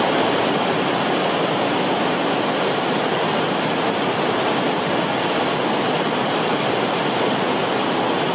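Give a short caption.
Rushing river water: a steady, even wash of noise.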